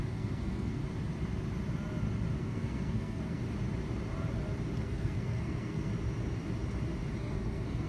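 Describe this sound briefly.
Boeing 777-300ER cabin noise from a window seat over the wing: the GE90 engine and airflow give a steady low rumble as the airliner taxis after landing.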